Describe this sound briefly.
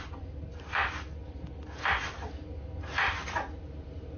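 Kitchen knife chopping raw potatoes into wedges on a wooden cutting board.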